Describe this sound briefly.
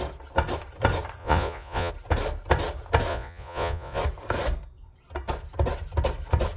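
Korean radish being julienned on a plastic mandoline slicer set across a steel bowl.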